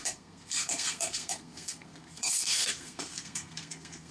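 Hand balloon pump inflating a 260 latex twisting balloon: a run of short, sharp pump strokes and puffs of air, with one longer rush of air about two and a half seconds in, then quieter handling.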